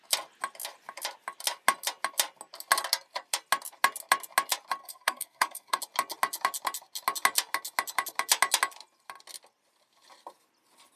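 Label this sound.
ratchet wrench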